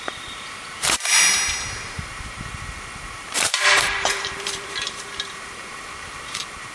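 Umarex Steel Storm CO2 BB gun fired twice, about two and a half seconds apart. Each shot is followed by the ringing clang of steel BBs striking metal targets. After the second shot comes a short string of fainter metallic pings and ticks.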